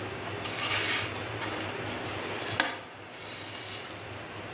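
Metal spoon stirring pasta in a steel pot of water, scraping and clinking against the pot, with one sharp clink nearly three seconds in.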